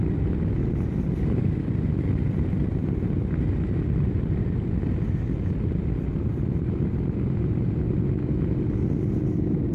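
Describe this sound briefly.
Honda NC750X's parallel-twin engine running at road speed, with a faint steady engine hum under heavy wind and tyre rumble on the rider's microphone.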